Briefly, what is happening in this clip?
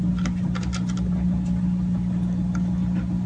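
Scattered light clicks and taps from a phone being handled and positioned, over a steady low hum.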